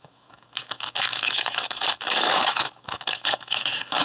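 Foil wrapper of a 2019-20 Tim Hortons Hockey card pack being torn open and crinkled by hand. The crackling starts about a second in and breaks off briefly around three seconds before going on.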